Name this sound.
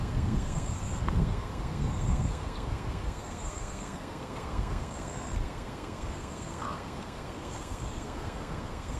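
wind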